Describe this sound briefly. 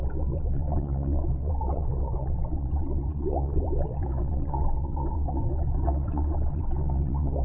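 Muffled, steady underwater water noise.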